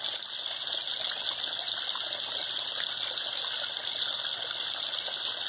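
Steady rush of running water in a koi pond.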